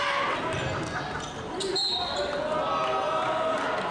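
Basketball game sound in a gym: a ball bouncing on the hardwood floor amid voices echoing in the hall, with a few sharp knocks about two seconds in.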